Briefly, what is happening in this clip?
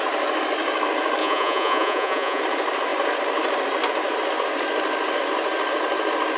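Diesel engine of a JCB 3DX backhoe loader running steadily under work as it digs and loads soil, sounding thin with little low end. Scattered clicks and rattles come through over it.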